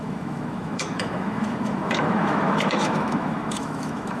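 A steel wrench clinks and clicks against the steering ram and its bracket as it is levered like a pry bar to line up a bolt hole. There are a handful of short sharp metal clinks, two of them close together near the middle.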